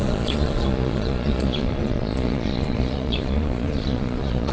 中崙溪南三元宮, Xinfeng Township - Sweeping voice
In the square of the temple, Birds sound, The motorcycle starts, Sweeping voice, The plane flew through
Hsinchu County, Xinfeng Township, 竹6鄉道43號